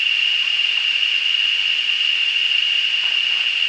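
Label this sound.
insects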